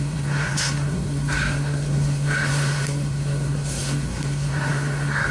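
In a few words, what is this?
bird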